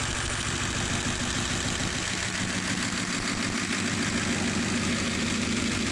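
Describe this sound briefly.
CNC metal spinning machine running, its roller pressing a spinning sheet-metal blank over the mandrel to form a dish-shaped antenna reflector: a steady whir and hiss of metal working on metal.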